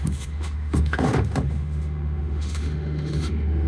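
A few clicks and a door-like knock about a second in as the Tesla Model Y's driver's door is opened after unplugging from the charger, followed by a steady low hum that slowly grows louder.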